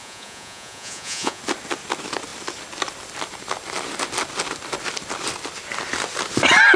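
Puppy chewing and tugging a plush sheep toy on carpet: irregular soft clicks and rustles that start about half a second in. Near the end a much louder pitched sound comes in, pulsing several times a second.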